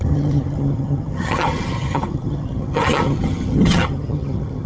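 Philips air fryer's basket drawer being pushed into the machine and shut: three plastic clunks, the last and heaviest about four seconds in.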